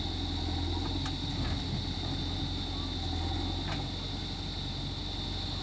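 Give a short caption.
Diesel engines of a JCB 3DX backhoe loader and a farm tractor running steadily with a low, even drone, over a steady high hiss.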